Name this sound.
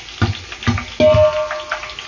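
frying food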